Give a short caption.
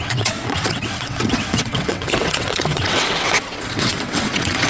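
A cardboard toy box being opened and a toy van in clear plastic packaging lifted out: scattered clicks and taps of cardboard flaps and stiff plastic.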